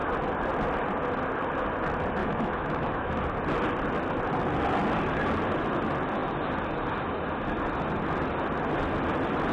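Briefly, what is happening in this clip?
Loud, steady running noise of a Moscow Metro retro train heard inside the carriage as it travels through the tunnel: wheels on the rails and running gear.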